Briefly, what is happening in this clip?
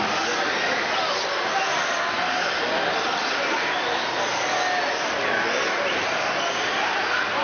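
Radio-controlled cars racing on an indoor track, their motors whining up and down in pitch, over a steady hubbub of voices in a large hall.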